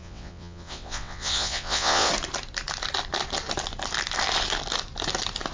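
Foil trading-card pack wrapper being torn open and crinkled in the hands. It crackles in irregular bursts from about a second in.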